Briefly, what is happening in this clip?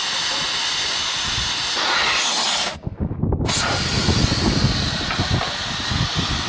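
Air hissing steadily out of a large off-road tire's valve stem through a deflator and gauge: the tire being aired down toward 8 psi.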